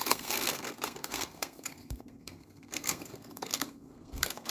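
Thin cardboard of an advent calendar door being pushed in and torn open by hand, with crinkling and irregular small clicks and rustles as fingers work the flap.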